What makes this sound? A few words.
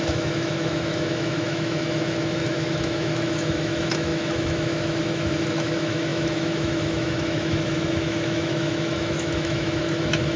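air fryer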